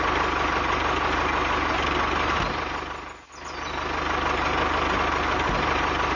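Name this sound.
model tractor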